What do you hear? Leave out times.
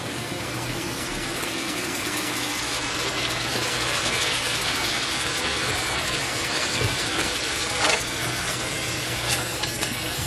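Chicken pieces and cream cheese sizzling in a skillet, a steady hiss over a low hum.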